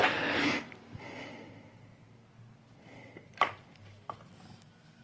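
A short breath out close to a clip-on microphone, followed by faint rustling and a single small click a few seconds later.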